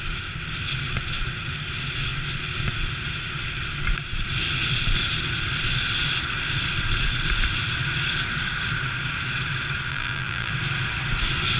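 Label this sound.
wind noise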